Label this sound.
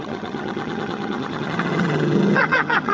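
generator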